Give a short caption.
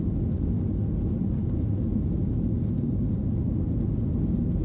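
Inside the cabin of a Boeing 737-800 on takeoff: its CFM56-7B turbofans at takeoff thrust.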